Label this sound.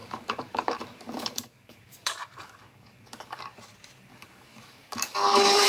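drill press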